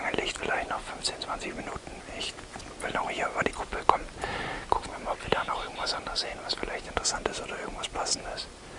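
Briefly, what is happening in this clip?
Whispered speech: a man talking in a whisper, in short phrases with brief pauses.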